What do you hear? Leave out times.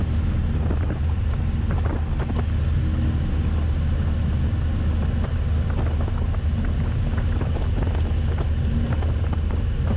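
Single-engine light aircraft in flight, heard from inside the cabin: the engine's steady low drone under loud wind rush, with scattered short buffets of wind on the microphone.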